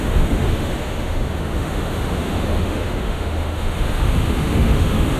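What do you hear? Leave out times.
Sea surf washing onto the beach.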